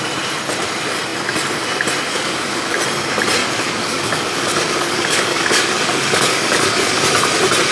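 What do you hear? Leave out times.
Pakistan Railways passenger train coaches rolling past at close range.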